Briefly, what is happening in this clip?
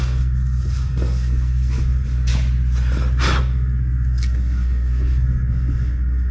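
A steady low machine hum throughout, with intermittent scuffs and rustles from a cloth rag being rubbed around the inside of an aluminum engine block.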